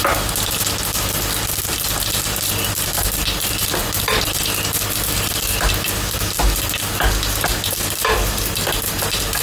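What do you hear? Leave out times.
Spices sizzling and crackling in hot ghee as they are tempered, with many small pops throughout.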